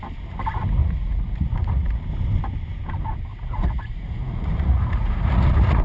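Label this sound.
wind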